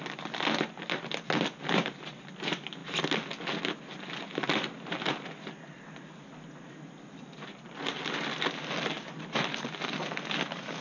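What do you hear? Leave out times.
Plastic potting-soil bag crinkling as it is handled.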